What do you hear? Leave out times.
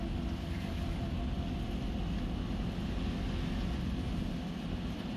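Car driving, heard from inside the cabin: a steady low rumble of engine and tyres on the road.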